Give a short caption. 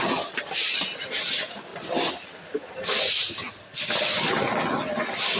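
Grain being raked and swept across a concrete drying floor: dry, gritty scraping.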